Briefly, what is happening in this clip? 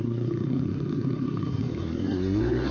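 MRF 160RC-Z pit bike's single-cylinder four-stroke engine pulling under way, the revs climbing and dropping again and again as it is shifted through the gears.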